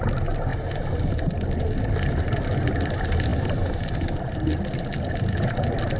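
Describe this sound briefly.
Steady, muffled underwater rumble heard through a waterproof camera housing, with a faint crackle of ticks over it.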